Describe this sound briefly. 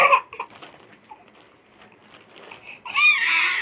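A toddler's high-pitched crying.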